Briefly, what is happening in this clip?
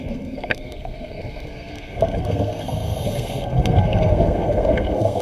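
Scuba regulator breathing heard underwater.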